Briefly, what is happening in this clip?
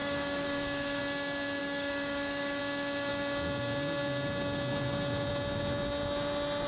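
Electric motor and propeller of a Hubsan Spyhawk model plane running at a steady throttle in flight, heard from the camera on board as a constant whine with many overtones.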